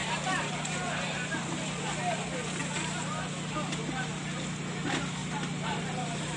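Steady low drone of a fire pump engine driving the hose lines, with many people talking and calling out over it.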